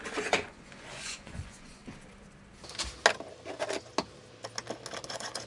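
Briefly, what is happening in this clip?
Handling noise from Anet A8 acrylic frame parts on a workbench: scattered knocks, clacks and scrapes as plates are picked up and fitted together.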